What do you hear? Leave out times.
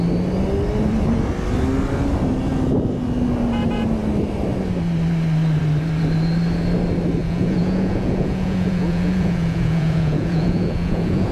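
Kawasaki Z1000SX inline-four motorcycle engine running under way, its pitch rising and falling with the throttle, under steady wind rush. Short vehicle-horn toots sound late on.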